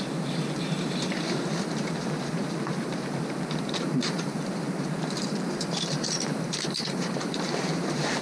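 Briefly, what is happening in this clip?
Ice-climbing hardware clicking and scraping: carabiners and an ice screw clinking against each other and the ice as the screw is placed.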